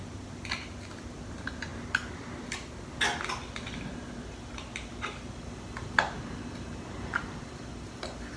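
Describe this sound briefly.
Small hand tool prying and snipping at a Kindle's circuit board and plastic frame: about fifteen short, sharp clicks and small snaps at irregular intervals, over faint room hum.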